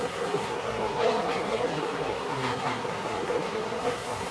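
Enshu Railway 2000-series electric train running on the elevated line, heard from the front of the train: steady running noise with a continuous tone and a few sharp clicks from the track near the middle.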